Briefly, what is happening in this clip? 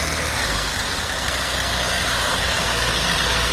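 Diesel tractor engines running steadily while one tractor tows another, stuck tractor by chain.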